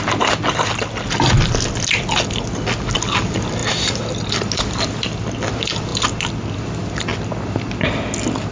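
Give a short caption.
Close-miked chewing of a mouthful of spicy fire noodles with corn cheese and grilled Thai fermented pork sausage. It is a string of small wet clicks and smacks.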